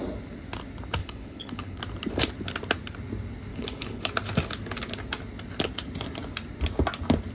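Typing on a computer keyboard: a run of irregular key clicks, several a second, after a soft rustle at the start.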